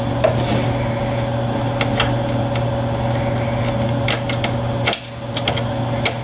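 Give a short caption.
Hands at work on a 3D printer's Z stage.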